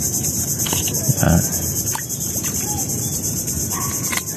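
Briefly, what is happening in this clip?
Steady high-pitched insect chorus. It is joined by scattered light clicks of a metal knife blade tapping and prying at small oysters on a shell-crusted rock.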